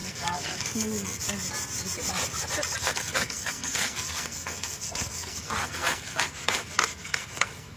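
Coconut husk being scraped and rasped in quick, irregular strokes.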